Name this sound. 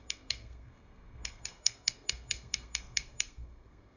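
scissors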